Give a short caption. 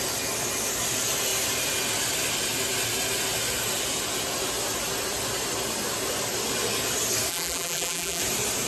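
Plastic spiral hose extrusion line running: steady machine noise, an airy hiss over a hum with a faint steady whine.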